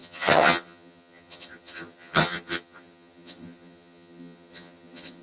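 Computer mouse clicks and keyboard key presses, a scattered run of sharp faint clicks with a couple of louder clusters, as text is copied and pasted between windows.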